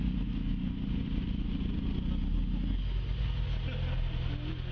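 Motorcycle engines running close by with a steady low rumble that drops to a lower, quieter hum about three seconds in.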